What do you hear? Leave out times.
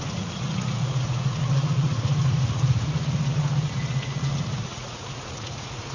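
Steady hiss of heavy rain falling on leaves and surfaces.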